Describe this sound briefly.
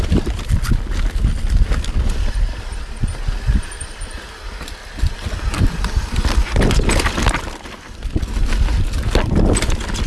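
Full-suspension mountain bike, a Yeti SB6c, ridden fast down rocky, rooty singletrack: a constant low rumble with the bike clattering and rattling over rocks and roots, easing briefly a few times before picking up again.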